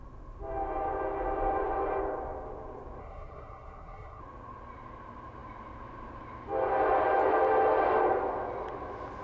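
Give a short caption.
A diesel freight locomotive's multi-note air horn sounds a series of blasts for a grade crossing as it approaches with a double-stack container train: two long blasts, a short one, two more short ones and a final long one, over the low rumble of the engine.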